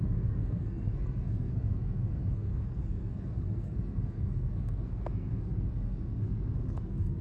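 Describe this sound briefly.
A car driving, with a steady low rumble of engine and road noise and a few faint clicks.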